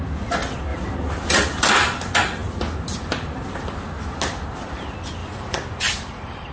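A handful of scattered knocks and clicks, the loudest about one and a half seconds in, as a person steps down off a metal folding step stool and walks across a garage floor.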